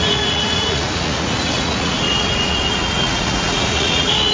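Dense road traffic of cars, buses and motorbikes running steadily, with long high-pitched tones sounding over it.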